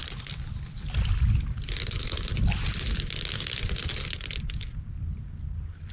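Beach pebbles crunching and clacking as someone moves over them: a short burst near the start, then a longer run from about one and a half to four and a half seconds in, over a low steady rumble.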